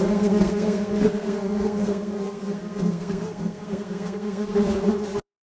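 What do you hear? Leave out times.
Honey bees buzzing, a steady hum.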